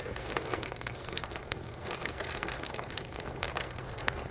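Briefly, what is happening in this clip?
Plastic courier mailer bag crinkling and tearing as it is pulled open by hand, a string of irregular sharp crackles; the bag is hard to tear open.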